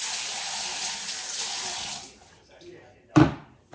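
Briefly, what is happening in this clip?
Kitchen tap running into the sink while dishes are washed by hand under it, the flow sound shifting as things pass through the stream.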